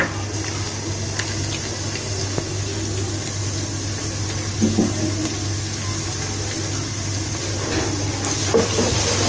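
Chopped garlic frying in hot oil in a non-stick kadai: a steady light sizzle that grows a little louder in the last couple of seconds as a spatula stirs it. There are a few sharp knocks just after the start, and a clack of the spatula against the pan about eight and a half seconds in.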